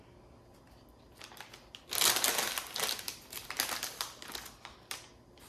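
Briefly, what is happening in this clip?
Plastic snack bags crinkling and rustling as they are picked up, handled and rearranged on a table. The rustling comes in several bursts.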